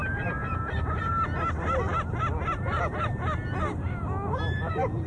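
A flock of geese honking: many short calls overlapping in quick succession, over a steady low rumble.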